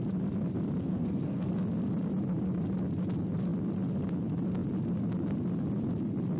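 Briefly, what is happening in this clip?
Boeing 737-900's CFM56-7B jet engines at takeoff thrust during the takeoff roll, heard from inside the passenger cabin: a loud, steady noise with a low hum.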